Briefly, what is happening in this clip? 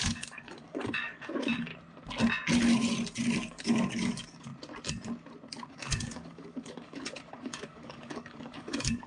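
Twin-shaft industrial shredder chewing on a pair of large Celestron binoculars: irregular cracking and crunching over a steady motor hum.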